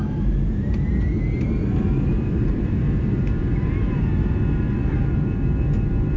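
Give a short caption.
Airbus A320's CFM56 turbofan engines heard from inside the cabin spooling up for takeoff.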